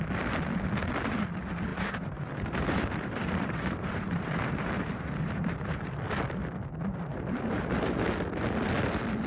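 Wind buffeting the microphone: a continuous rushing, rumbling noise that keeps swelling and easing in gusts.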